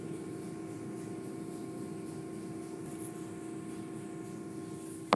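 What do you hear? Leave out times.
Steady mechanical hum of automatic car wash machinery (pumps and motors running through the wash cycle), muffled by a glass viewing window.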